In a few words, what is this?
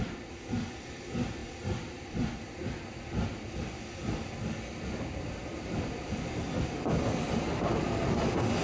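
steam locomotive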